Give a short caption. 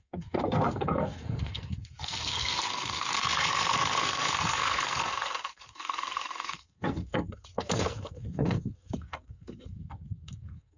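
A hooked tuna being hauled in by hand line and landed in a small boat.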